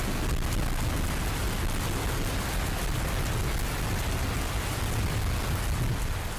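Heavy rain, heard as a loud, steady rushing hiss with a deep rumble from wind buffeting the microphone.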